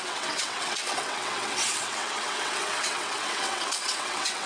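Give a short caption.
Automated side-loader garbage truck running its diesel engine while the hydraulic arm grabs, lifts and dumps a plastic wheeled cart.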